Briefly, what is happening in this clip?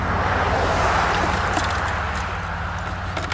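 Pickup truck's engine and road noise from the towed boat dying away as the rig slows toward a stop, with a rushing haze over the boat-mounted camera.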